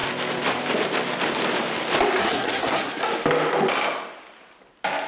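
Plastic bin liner crackling and rustling as it is handled, with scattered sharp knocks; it fades away about four seconds in, and a fresh burst of crackling starts near the end.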